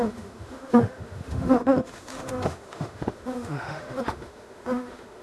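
Black honeybees (European dark bees) buzzing close past the microphone one after another, each pass a brief loud hum. The passes come thick near the start and thin out towards the end.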